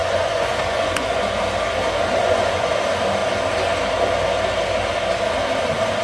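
Steady whooshing background noise with a constant hum, like a running appliance, and a faint click about a second in.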